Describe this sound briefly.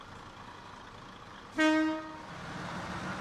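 Kominato Railway diesel railcar running past.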